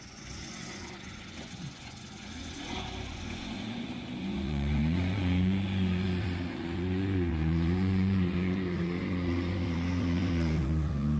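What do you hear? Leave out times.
Off-road 4x4's engine revving hard under load, its pitch rising and falling.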